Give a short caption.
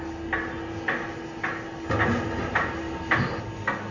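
VMI MAT 150 bowl lift running as it untips and lowers a 200 kg spiral-mixer bowl.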